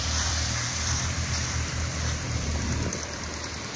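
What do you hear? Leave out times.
Engine of a vintage Ford N-series half-track tractor running steadily while it drags a hitch of logs, pulling well under the load.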